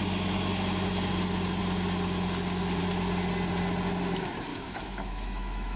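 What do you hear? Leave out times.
Bulldozer's diesel engine working under load in two cycles.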